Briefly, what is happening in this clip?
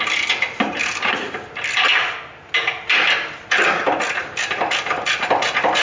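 Hand ratchet wrench clicking in quick runs of strokes, with short pauses between runs, as a bolt on a car's lower control arm is run in by hand.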